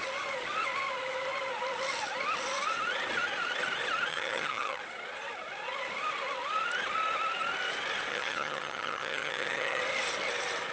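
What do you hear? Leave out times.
Traxxas Summit RC truck's electric motor and drivetrain whining.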